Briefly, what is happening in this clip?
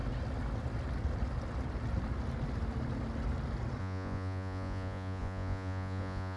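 Water running steadily over a small rock cascade into a pond, with a steady low rumble underneath.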